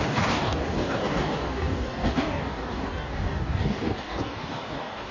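Limited express train running on its rails: a steady rumble with a few faint knocks.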